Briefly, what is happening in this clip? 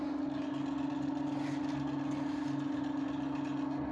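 Electric drain-cleaning machine running steadily with a strong even hum, its spinning spiral cable working inside a clogged floor drain. The cable gives occasional short rattles.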